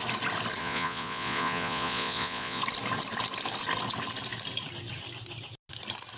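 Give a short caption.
Water poured from a jug into a pressure cooker pot of browned beef, gushing and splashing steadily as the pot fills.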